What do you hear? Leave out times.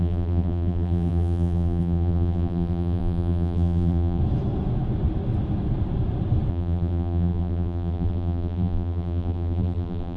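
Steady low rumble of a car driving on a paved road, heard from inside the cabin: tyre and road noise with engine hum.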